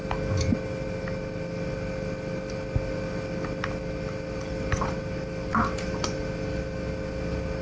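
A handful of small clicks and taps from a computer power-supply circuit board and its wires being handled while they are desoldered, the loudest about three-quarters of the way through, over a faint steady hum.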